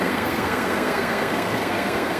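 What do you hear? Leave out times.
A steady machine hum with air noise.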